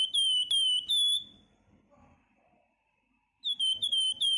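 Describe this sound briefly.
Javan fulvetta (flamboyan, wergan jawa) singing loud, high, flute-like whistled phrases. It gives three bursts, each a quick run of five or six repeated dipping notes.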